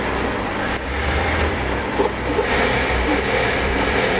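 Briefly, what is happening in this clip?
Sewing machine running steadily, its needle stitching a free-motion embroidery outline through hooped fabric.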